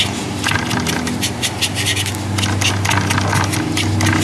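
Stiff paintbrush scrubbing dry weathering pigment powder onto the plastic fuel tank of an HO scale model locomotive: a run of quick, irregular scratchy strokes over a steady low hum.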